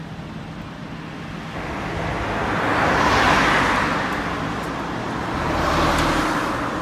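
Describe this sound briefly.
Road traffic.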